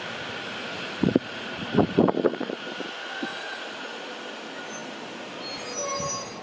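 JR Sobu Line local electric commuter train pulling into the platform and braking to a stop. Its running noise is steady, with several loud knocks about one and a half to two and a half seconds in, and brief high squealing tones near the end as it comes to a halt.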